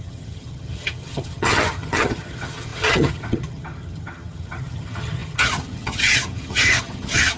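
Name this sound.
wood scraping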